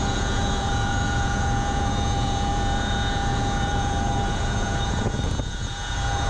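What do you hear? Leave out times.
CH-47F Chinook helicopter in flight heard from inside its cabin: a loud, steady drone of engines and rotors with a constant high whine running over it.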